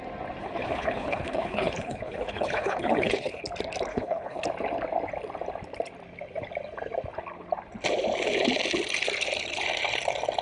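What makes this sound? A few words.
water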